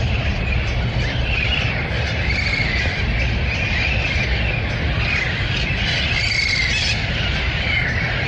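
Peahens giving soft, repeated chirping calls, about two a second, with a few louder calls near the end, over a steady low background rumble.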